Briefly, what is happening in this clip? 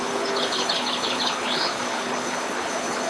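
Outdoor ambience: a steady hiss with a faint hum, and a short high trill that comes back several times.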